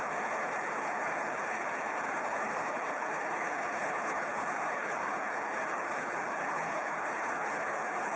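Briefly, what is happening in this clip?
Fire-engine diesel engines running at idle: a steady, even rushing noise with a faint low hum under it.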